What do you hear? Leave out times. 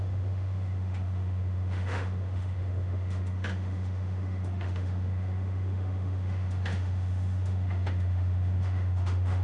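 Track-laying machine running with a steady, loud, low drone, its note unchanged throughout. Half a dozen short metallic clanks and knocks from its rail-handling gear are scattered through it.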